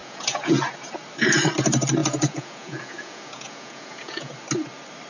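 Computer keyboard keystrokes: a couple of taps about half a second in, then a quick run of key presses, a number typed and Enter pressed, followed by a few faint clicks.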